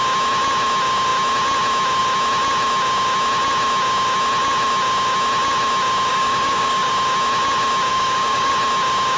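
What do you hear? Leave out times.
A man's scream, drawn out artificially into one unbroken, held 'aaaa' at a steady pitch, with no breaks or changes.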